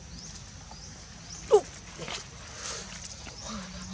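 Macaque giving one short, loud squeal that falls in pitch, about a third of the way in, followed by a few fainter short calls. A faint high chirp repeats in the background.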